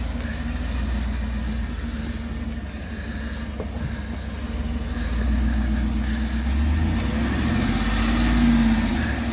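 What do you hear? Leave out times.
Off-road 4x4 engine running at low speed while crawling over rough trail, its note rising and falling with the throttle.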